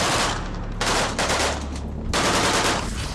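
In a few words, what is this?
gunfire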